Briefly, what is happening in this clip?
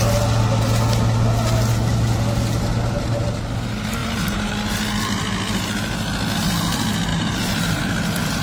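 Tractor diesel engine running steadily under load while it drives a straw chopper through wheat stubble.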